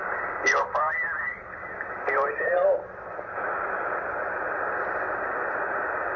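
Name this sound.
shortwave radio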